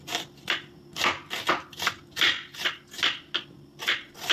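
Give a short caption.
Kitchen knife slicing onion and tomato on a wooden cutting board.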